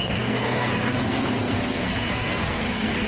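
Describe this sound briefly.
HO-scale model trains running on the layout: a steady low motor hum with the rolling hiss of wheels on the rails.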